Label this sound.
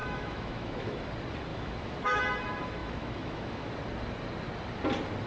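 car horn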